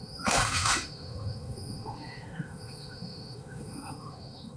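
Insects trilling steadily at a high pitch, with a short sharp burst of noise in two quick parts about half a second in.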